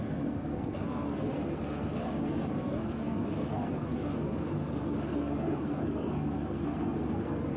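Ship engines running with a steady low drone, as a passenger ship pulls away from the harbour, with faint distant voices behind.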